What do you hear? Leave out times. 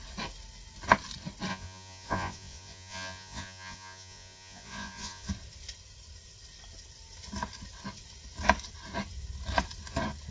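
Chef's knife chopping a green bell pepper on a plastic cutting board: irregular sharp knocks of the blade hitting the board, some in quick runs, over a steady low hum.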